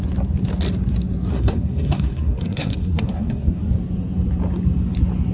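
A steady low mechanical hum and rumble with scattered light clicks and rustles.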